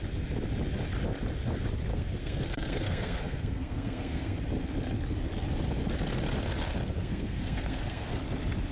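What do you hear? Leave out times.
Wind rushing over the microphone of a mountain bike descending fast on loose, dusty dirt singletrack, with the tyres rolling and the bike rattling over the trail.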